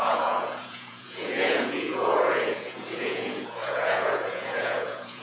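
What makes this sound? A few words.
congregation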